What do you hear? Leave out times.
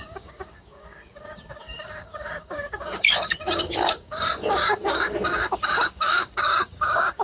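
A flock of feral chickens clucking in fast runs of calls.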